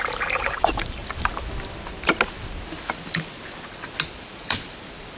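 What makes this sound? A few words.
water pouring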